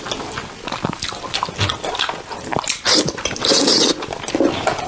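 Close-miked eating of braised crucian carp by hand: wet lip smacks and chewing, with two louder sucking slurps about three and four seconds in as meat is sucked off the fish bones.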